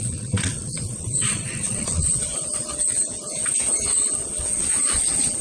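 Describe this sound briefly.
Handling noise on a phone's microphone as it is carried: rubbing.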